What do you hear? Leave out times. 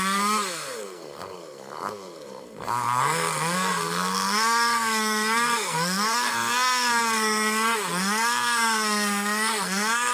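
Petrol chainsaw ripping a squared bayur log lengthwise along the grain.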